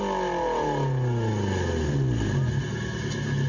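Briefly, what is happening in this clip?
Toyota Corolla 1.8 VVT-i four-cylinder idling through an aftermarket exhaust.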